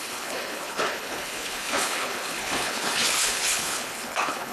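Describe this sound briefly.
Vegetable stock sizzling as it hits the hot bacon fat and browned lardons in a stainless steel sauté pan.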